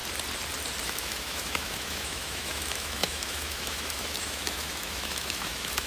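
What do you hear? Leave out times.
Steady rain falling on forest foliage: an even hiss with scattered sharp ticks of drops.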